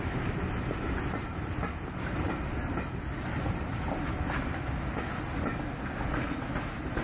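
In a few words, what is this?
train coaches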